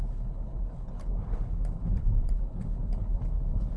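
In-cabin road noise of a BMW X7 cruising at expressway speed: a steady low tyre and road rumble from its 24-inch wheels, swelling slightly about halfway through, with a few faint scattered clicks.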